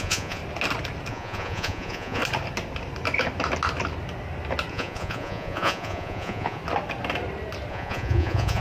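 Plastic toy crane truck being handled: irregular light clicks and clatter of its plastic boom and body, busiest about two and a half to three and a half seconds in.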